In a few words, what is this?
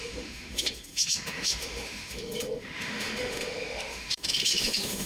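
rooster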